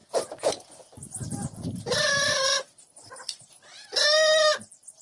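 Hand blade shears snipping through a sheep's fleece in a few quick clicks, then a sheep bleats twice, each call under a second long and the loudest sound here.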